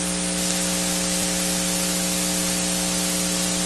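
Steady electrical mains hum, several fixed tones, with hiss underneath: the noise floor of the microphone and sound system with no one speaking.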